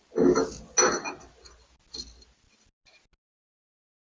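Screws and metal fittings on a saw-blade grinder's blade carrier handled by hand, giving a few light metal clicks and clinks: a short scrape, a sharp click about a second in, then a faint tick.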